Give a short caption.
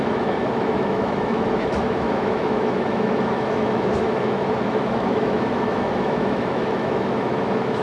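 Caltrain commuter train standing at the platform with its equipment running: a steady, loud mechanical drone with a constant hum, with a few faint clicks as passengers board.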